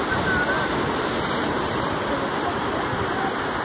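Steady rush of surf on the beach, mixed with wind on the microphone.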